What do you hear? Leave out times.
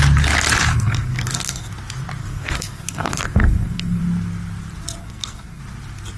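Handling noise.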